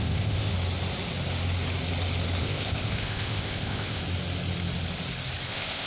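A steady low motor-like drone over an even hiss, easing off about five seconds in.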